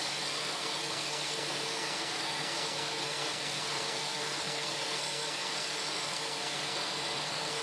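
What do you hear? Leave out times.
Jet turbine noise from a parked Airbus A320 at the gate: a steady whine and hiss with a constant hum, holding level without spooling up or down.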